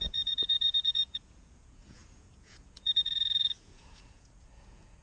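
Handheld metal-detecting pinpointer beeping rapidly at one high pitch as it is held against a clod of soil, signalling a metal target, a coin, inside it. There are two runs of quick beeps, the second shorter and coming about two and a half seconds in.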